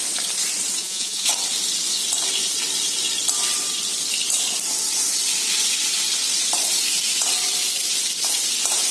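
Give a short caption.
Fish steaks frying in hot oil in a steel wok: a steady sizzle with a few crackles and clicks.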